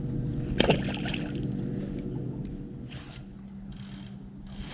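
Bass boat's bow-mounted electric trolling motor humming steadily, with a loud splash about a second in as a small bass is dropped back into the lake, then two short rushing noises.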